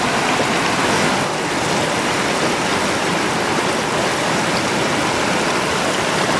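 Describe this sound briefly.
Steady rush of flowing river water, an even noise with no rhythm, shifting slightly in texture a few times.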